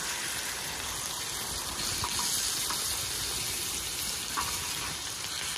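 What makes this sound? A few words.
frying meat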